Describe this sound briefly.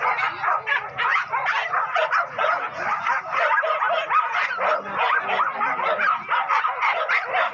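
Many hunting dogs yelping and barking at once in a dense, continuous chorus of overlapping high yips.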